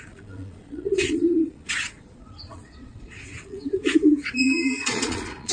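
Domestic pigeons cooing: several low coos, one at about half a second in and a few more around three and a half to four and a half seconds in, among short sharp high sounds. A louder noisy burst comes near the end.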